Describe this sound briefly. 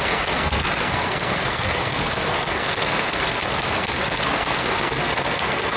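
Shallow running water flowing and splashing over stones and leaf litter: a steady rushing hiss with many small splashes and drips.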